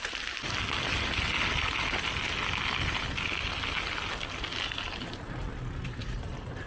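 Bicycle tyres rolling over a rough path: a crackling hiss full of small ticks, with a low rumble that sets in about half a second in; the hiss eases off near the end.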